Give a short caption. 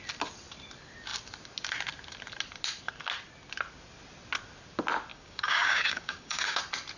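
Plastic clamshell pack of wax melts being handled and a wax cube popped out of it: a string of crinkles and sharp clicks.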